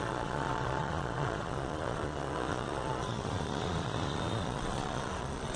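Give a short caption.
Steady ride noise inside a moving city bus: the Mercedes-Benz OF-1519 chassis's front-mounted diesel engine running, with road and body noise and a few short clicks.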